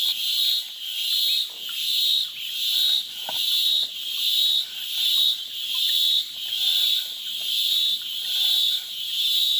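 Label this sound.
insect chorus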